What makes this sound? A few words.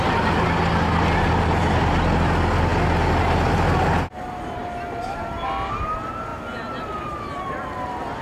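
siren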